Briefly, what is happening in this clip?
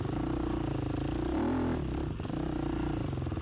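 KTM dirt bike engine running loud and close to the microphone as the bike is ridden, its pitch rising and falling over and over with the throttle.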